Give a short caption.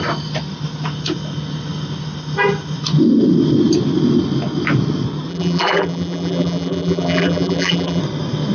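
Clicks and knocks of a propane camp stove and a lighter being worked.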